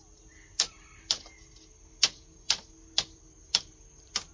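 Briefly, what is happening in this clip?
Bamboo slats clicking and knocking sharply as they are worked by hand into a bamboo lattice panel.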